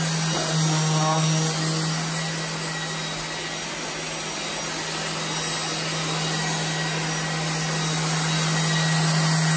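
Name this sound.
orbital sander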